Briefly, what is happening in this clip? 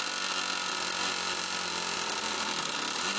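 O.S. .65 glow engine on a model airplane running at advanced throttle with its peristaltic fuel pump feeding it too rich.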